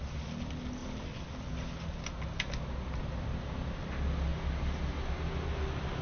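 A hand squeezing and kneading raw minced pork and pig's blood (lawar plek) in a stainless steel bowl, with a few short wet clicks, over a steady low motor rumble.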